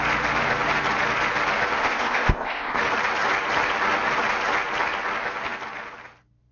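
Audience applause: dense, steady clapping that fades out near the end, with a single sharp click about two and a half seconds in.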